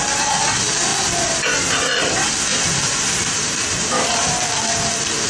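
Chopped onions sizzling in a little hot oil in a frying pan, a steady hiss, with two brief knocks about one and a half seconds in.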